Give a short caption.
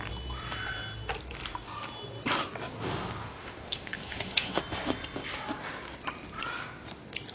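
Close-miked eating: chewing and biting a mouthful of noodles, with wet mouth clicks, smacks and crunches in irregular runs.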